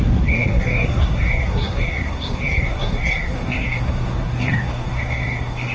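Small birds chirping in trees: a string of short chirps, about two a second, over a low steady rumble.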